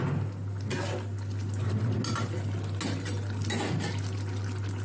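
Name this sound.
spatula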